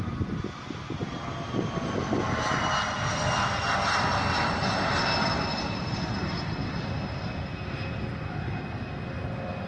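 Bombardier CRJ-200 regional jet climbing out after takeoff: its twin turbofans whine in several steady tones that slowly fall in pitch as it moves away. A rush of jet noise swells about two seconds in, is loudest around four seconds, then eases.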